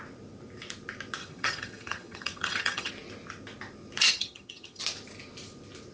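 Chicken stock cubes being crumbled between the fingers into a pot: faint, scattered crumbly crackles, with a sharp click about two-thirds of the way in and a smaller one just after.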